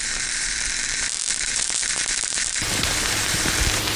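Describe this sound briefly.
Two short stretches of crackling static hiss.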